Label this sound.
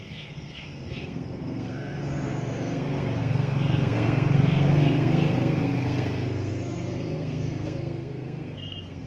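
vehicle engine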